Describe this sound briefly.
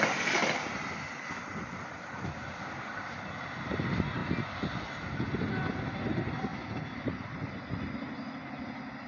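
KA Taksaka express passenger coaches rushing close past on the rails, loud wheel-on-rail noise.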